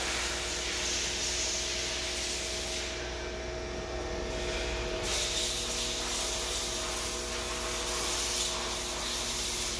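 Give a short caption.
KIA KIT 30B CNC lathe running a program, its spindle turning at about 2000 rpm: a steady machine whine over a continuous hiss.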